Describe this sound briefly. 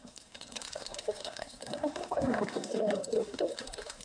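Water sloshing and gurgling heard underwater, with many irregular sharp clicks and knocks.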